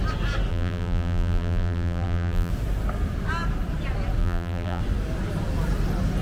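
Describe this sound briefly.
Busy street ambience: a steady low rumble of passing traffic under faint voices.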